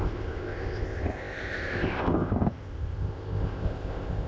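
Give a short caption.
Wind buffeting the microphone on a moving two-wheeler, over road noise and a faint steady hum, with a few brief knocks from bumps in the road.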